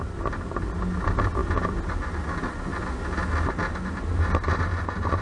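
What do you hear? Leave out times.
Family roller coaster train running along its steel track, heard on board from the rear car: a steady low rumble of the wheels with rattling and clatter throughout.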